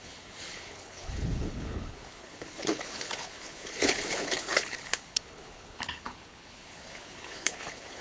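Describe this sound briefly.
Irregular crunching and crackling of dry leaves and twigs underfoot as someone walks through undergrowth.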